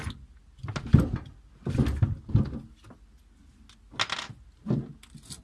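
Small metal hardware clinking and rattling as it is handled by hand: a scatter of short clicks and jingles, likely screws and a terminal block being readied to screw into the wall.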